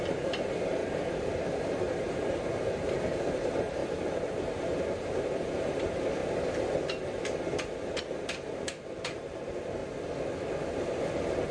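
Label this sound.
hammer on anvil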